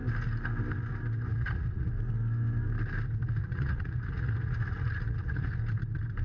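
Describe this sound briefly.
Rally car's engine running hard at speed, heard from inside the cabin, with road and tyre noise and scattered knocks from the car being driven over rough surfaces.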